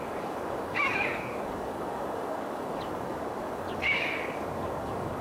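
Common buzzard calling with mewing, downward-sliding cries. The tail of a loud call falls at the very start, and two fainter calls come about a second and a half and four seconds in, over a steady faint hiss.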